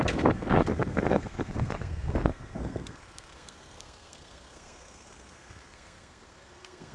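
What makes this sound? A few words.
microphone noise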